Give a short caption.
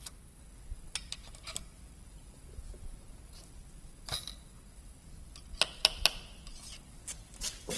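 Irregular light clicks and knocks from a loading rod being worked down the barrel of a .36 calibre black powder muzzle-loading match pistol to seat the ball.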